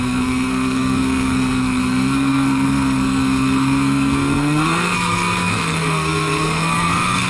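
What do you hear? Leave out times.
Snowmobile engine running under way.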